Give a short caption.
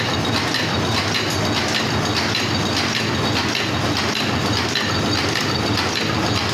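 High-speed paper cup making machine running, a steady mechanical clatter of its rotating turret and forming stations, with clicks repeating at a fast, even rhythm.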